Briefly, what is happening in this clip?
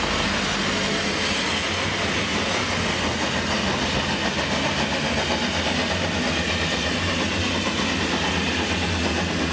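Street traffic around a standing steam bus: a motor vehicle's engine hums and rises in pitch as it pulls away, over a steady hiss of outdoor noise.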